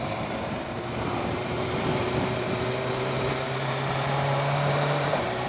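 A 2015 BMW S1000XR's inline-four engine running at a steady, easy pace while riding, with wind rushing over the microphone. The engine note drifts slowly in pitch, and one low tone drops away about five seconds in.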